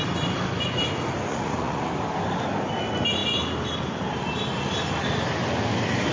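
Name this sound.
street traffic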